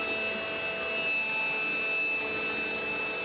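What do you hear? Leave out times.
CNC router spindle running steadily with a high, many-toned whine while its V-bit cuts grooves into a wooden board, with the rasp of the cutter in the wood.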